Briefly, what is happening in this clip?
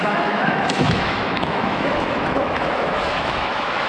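Ice hockey game sounds from a skating referee's helmet microphone.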